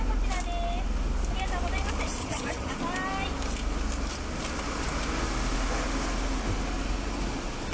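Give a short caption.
A car driving on a rain-wet road, heard from inside: a steady engine and road rumble with passing swishes of tyre spray.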